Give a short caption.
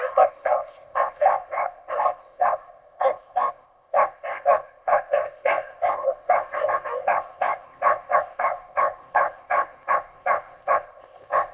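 A pack of beagles baying as they run a rabbit's track, with quick, repeated bays from several dogs overlapping.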